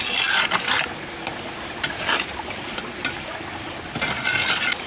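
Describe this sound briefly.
Steel bricklaying trowel scraping and spreading wet cement mortar on brickwork, in irregular short scrapes, with a few sharp taps as bricks are set and knocked into place.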